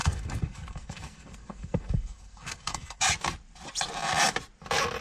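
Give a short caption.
Hands working a rubber sound-insulating boot down over a short-throw shifter: irregular rustling, scraping and rubbing, with small clicks and knocks.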